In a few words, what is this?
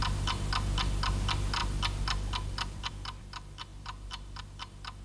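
clock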